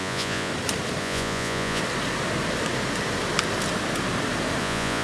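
Steady rush of a river's flowing water, an even hiss with no let-up, with a few short sharp clicks scattered through it.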